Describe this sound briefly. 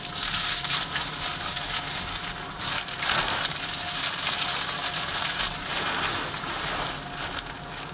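Hands crushing and crumbling dried reformed gym chalk, breaking blocks and squeezing chunks into powder: continuous crunching with dense crackling.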